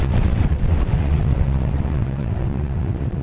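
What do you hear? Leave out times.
Boeing 727-200's three rear-mounted JT8D turbofans at takeoff thrust, heard from behind as the jet rolls away down the runway.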